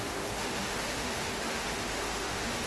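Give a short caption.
Steady rushing noise of running water.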